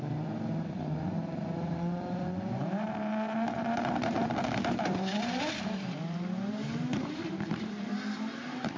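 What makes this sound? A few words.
race car engine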